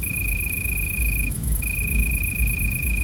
Solesmeser Str., Bad Berka, Deutschland - Suburban Germany: Crickets of Summer Nights 2022-No.2
Documenting acoustic phenomena of summer nights in Germany in the year 2022.
*Binaural. Headphones recommended for spatial immersion.